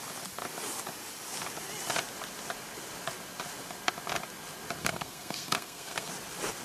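Footsteps walking on a grassy path: soft, irregular steps a few times a second over a faint hiss.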